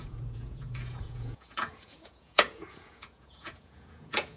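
A few sharp clicks and snaps from gloved hands working rubber grommets out of the mounting holes in a car's steel frame rail. The three loudest come near the middle and near the end. A low steady hum stops about one and a half seconds in.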